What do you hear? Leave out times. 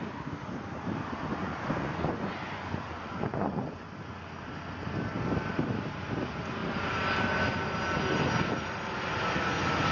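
Airbus A330-243 airliner on final approach, its two Rolls-Royce Trent 700 turbofans running with a steady jet rumble.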